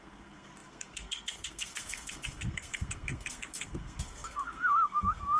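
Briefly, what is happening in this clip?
Rapid, irregular clicking and rattling as husky puppies move about on a wire cage floor.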